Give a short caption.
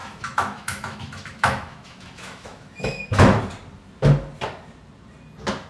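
Irregular knocks and thumps of people moving on a narrow staircase in a small, enclosed space: footfalls and bodies bumping against the walls and railing.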